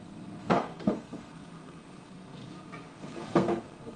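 Short sharp thumps from a karateka's movements during the Sanchin kata: two about a second in, then a quick double thump near the end, over a steady background hum and hiss.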